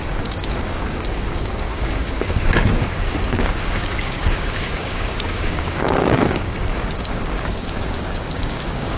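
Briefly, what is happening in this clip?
Steady rain falling on a city street.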